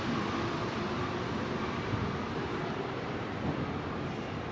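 Rubber-tyred NS-74 metro train running away along the platform, a steady rolling rumble and hiss that slowly fades as it moves off.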